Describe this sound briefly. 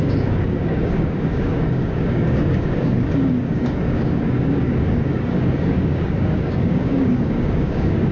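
Steady engine and road noise inside a moving city bus, with a faint whine that rises and falls briefly several times.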